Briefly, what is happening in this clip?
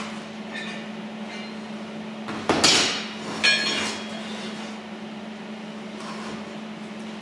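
Sharp metallic knocks and clanks, about eight spread irregularly, as flat steel bar brackets are set down, tapped and positioned on a workbench, each with a short ring. A steady low hum runs underneath.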